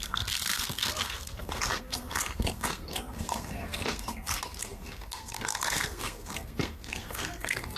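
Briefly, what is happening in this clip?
Crunchy fried chicken being bitten and chewed close to the microphone: irregular loud crunches amid a steady crackle of chewing.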